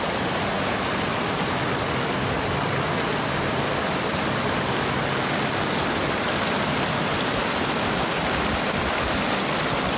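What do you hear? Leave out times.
Creek water flowing over rocks in shallow, foamy riffles: a steady, even rush.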